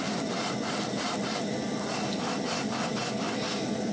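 Toasted burger bun halves being pressed and rubbed around a hot non-stick frying pan in melted margarine. Each stroke gives a short rasping scrape, about three a second, over a steady background noise.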